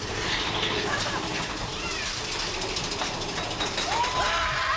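Thunder Mountain mine-train roller coaster cars rumbling and rattling along the track, with riders' brief yells; a long held scream starts about four seconds in.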